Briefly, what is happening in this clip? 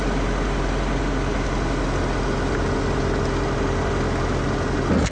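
Steady drone of a light aircraft's engine heard from inside the cockpit during the landing.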